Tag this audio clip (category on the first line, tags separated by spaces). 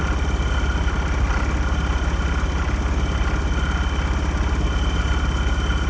Sound effects > Other mechanisms, engines, machines
engine machine motor motor-cycle